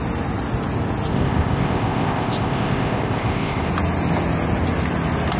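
Steady high-pitched insect chorus, with a few faint clicks in the second half.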